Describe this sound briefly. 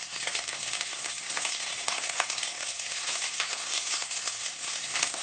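Cabbage rolls frying in a frying pan over a gas flame: a steady sizzle with scattered small crackles.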